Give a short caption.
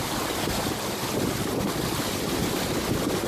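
Steady splashing of fountain water falling into its stone basin, with wind buffeting the microphone.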